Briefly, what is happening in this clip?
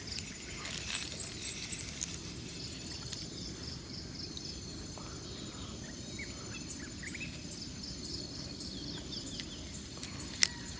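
Lakeside outdoor ambience.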